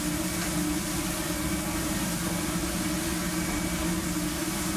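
Onions, peppers and mushrooms sizzling on a hot gas griddle, over a steady low hum of the commercial kitchen's equipment.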